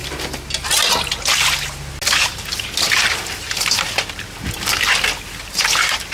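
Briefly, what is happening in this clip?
Hands scrubbing eels with salt in a stainless steel bowl.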